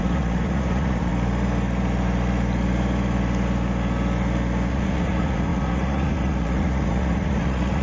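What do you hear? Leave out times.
Kubota tractor's diesel engine running steadily under load as its front blade pushes deep snow.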